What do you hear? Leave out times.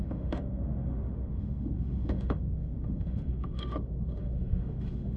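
Scattered clicks and knocks of fishing gear and clips being handled on a plastic kayak deck, over a steady low rumble.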